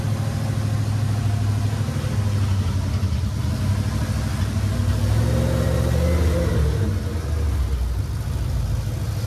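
1989 Dodge half-ton pickup's engine running, its pitch rising briefly around the middle and then settling back.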